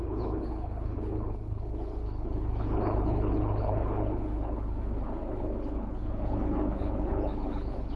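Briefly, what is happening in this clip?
Outdoor ambience.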